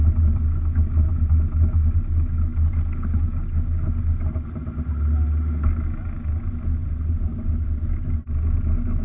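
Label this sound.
boat engine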